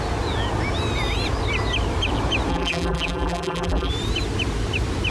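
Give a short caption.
Common redshank calling.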